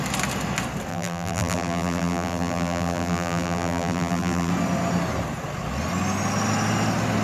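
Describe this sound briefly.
Heavy diesel dump truck engine running steadily at close range.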